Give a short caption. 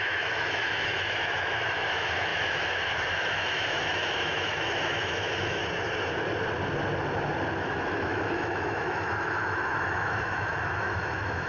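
Boeing 737-800 CFM56 jet engines: a loud, steady whine over a low rumble.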